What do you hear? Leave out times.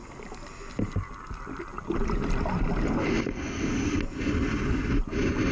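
Underwater sound through a GoPro's waterproof housing: a scuba diver breathing through a regulator.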